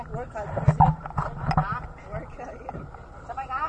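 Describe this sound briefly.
Muffled voices talking over a steady low rumble, with scattered knocks and clanks as aluminium scuba tanks are handled on a boat deck.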